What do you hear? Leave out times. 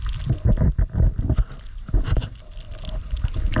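Wind buffeting the microphone: a continuous low rumble that swells and drops with the gusts.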